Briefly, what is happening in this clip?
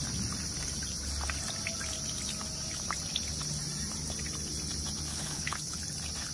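A thin stream of water pouring steadily onto a small plastic toy tractor and trailer held in a hand, splashing and trickling off the toy, over a steady high hiss.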